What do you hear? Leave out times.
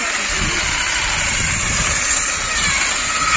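Battery-powered electric olive harvester running steadily in the tree as its combs shake the olive branches.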